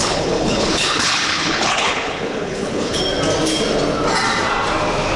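Gym weight equipment clanking: a series of sharp metal knocks and clinks at uneven intervals, some ringing briefly, over a busy background.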